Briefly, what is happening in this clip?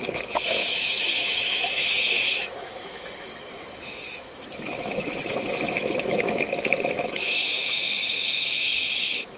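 Scuba diver breathing through a regulator underwater.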